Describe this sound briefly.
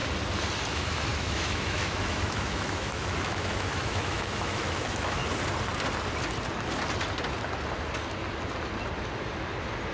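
Freight train rolling past: a steady, loud rumble of wheels on the rails.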